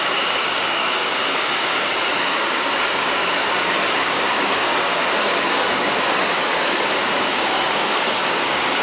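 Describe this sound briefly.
PP/PS plastic sheet extrusion line running: a steady mechanical rush of rollers, motors and blowers, with faint high steady whines over it.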